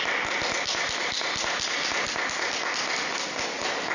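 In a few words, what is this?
applause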